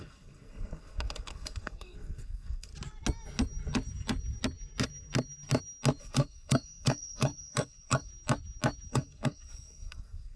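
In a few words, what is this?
hammer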